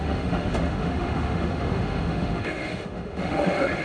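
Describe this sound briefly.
Workshop machinery running with a loud, steady mechanical noise and a few clicks.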